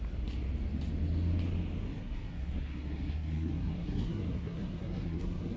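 A motor vehicle's engine running steadily nearby, a low humming rumble, with faint light ticks at a walking pace.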